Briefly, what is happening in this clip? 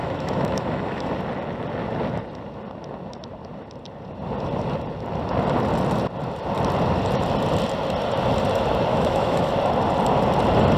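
Strong wind buffeting the microphone in a snowstorm, swelling and easing in gusts.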